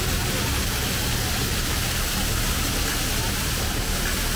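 Busy city street ambience: a steady low rumble of traffic with the chatter of a crowd of pedestrians.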